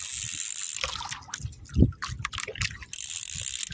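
Sea water lapping and splashing against the hull of a small outrigger boat, in hissing spells, with one short dull thump about two seconds in.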